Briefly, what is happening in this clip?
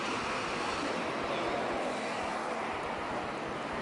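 Steady city street traffic noise from passing vehicles.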